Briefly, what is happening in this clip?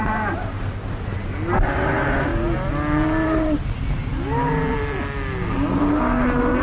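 A herd of cattle mooing, many overlapping calls one after another, over a steady low rumble.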